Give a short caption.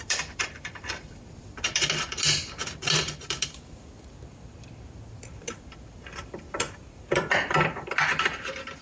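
Hands fitting the new oil filter and its hex-head cap into the oil tank of a 1955 AJS Model 18S.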